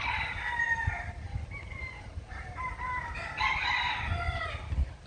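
Rooster crowing twice: one long call at the start and another a little under three and a half seconds in.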